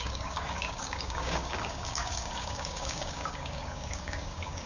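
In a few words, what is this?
shower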